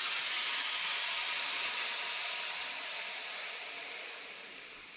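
Pressurised air hissing out of a cooling-system pressure tester as the 7 PSI held in the Dodge Journey 2.4L's coolant system is vented, fading steadily as the pressure bleeds off. The release comes after a passed leak test on the new thermostat housing.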